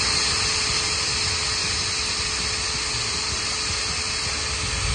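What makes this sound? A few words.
electric drill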